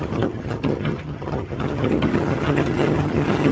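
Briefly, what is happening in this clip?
Heavy rain beating on the windows and body of a passenger train carriage: a dense, steady roar with many irregular sharp hits running through it.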